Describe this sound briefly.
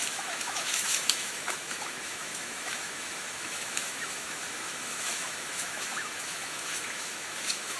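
Wild turkeys foraging at a creek pool: scattered soft clicks and rustles of pecking and stepping among stones and dry leaves, with a few faint short calls.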